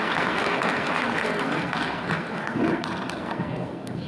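Audience applauding in a large hall, with many scattered claps that slowly fade.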